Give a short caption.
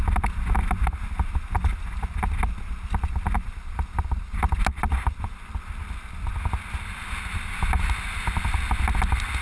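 Mountain bike rolling fast down a rough dirt trail: a steady rumble of wind on the microphone, with frequent rattling knocks as the bike and camera jolt over bumps.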